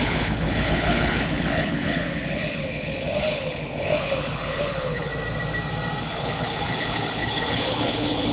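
Engine of a custom Chevrolet C10 pickup idling steadily, with a thin high whine over it.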